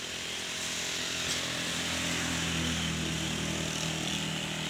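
A motorcycle engine running close by, growing louder over the first few seconds and then fading as it passes.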